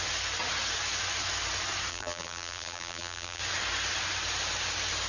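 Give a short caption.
Sliced squash and zucchini sizzling on a hot Blackstone flat-top griddle while a metal spatula scrapes and clacks against the steel plate as they are stirred.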